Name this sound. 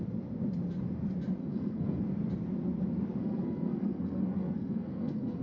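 train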